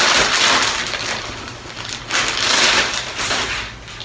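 Clear plastic poly mailer bag crinkling and rustling in a few irregular bursts as a garment is pulled out of it and handled.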